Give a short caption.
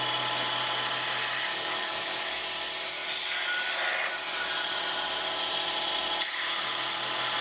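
CNC metal spinning lathe running while its forming roller presses and rubs against the spinning sheet metal. A steady whine and a hiss of metal rubbing on metal.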